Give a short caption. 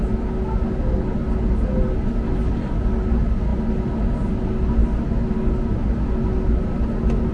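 Steady cabin rumble of an Airbus A321neo airliner with its engines running, carrying several steady hums.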